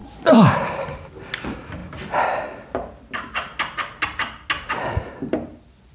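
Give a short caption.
A man grunts with effort as he pulls as hard as he can on a crane scale hooked to a latch.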